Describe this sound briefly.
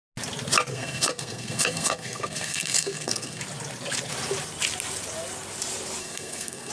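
Large knife chopping young jackfruit on a wooden board: scattered sharp chops.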